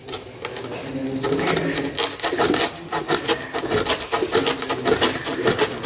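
A metal nut being turned by hand on the threaded tie rod of a permeameter mould clamp, cinching the assembly tight. It makes a fast run of small metallic clicks and scrapes that starts about one and a half seconds in.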